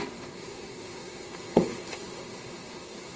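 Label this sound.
plastic toy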